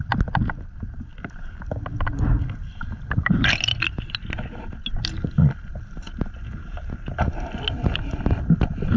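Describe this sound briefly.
Underwater ambience through an action camera's waterproof housing: a low rumble with scattered sharp clicks and knocks.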